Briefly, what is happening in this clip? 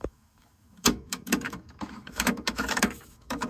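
Plastic clicks and clatter of a cassette being swapped in a TEAC W-350 cassette deck: the cassette door is opened, one tape pulled out and another pushed in, and the door snapped shut.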